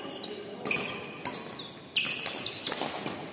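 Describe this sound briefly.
A badminton doubles rally.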